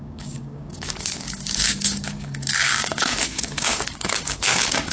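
A 2023 Topps Heritage baseball card pack's plastic wrapper torn open by hand and crinkled: a run of sharp crackles and rips starting about half a second in, busiest around two and a half seconds in.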